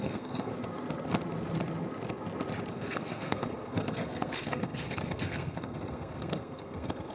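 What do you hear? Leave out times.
Footsteps on concrete pavement while walking, with irregular sharp ticks and a steady rustling from the moving handheld phone.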